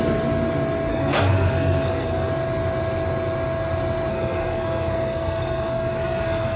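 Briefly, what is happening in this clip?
Carell Comac CNC angle roll running under power: a steady machine hum with a held mid-pitched whine.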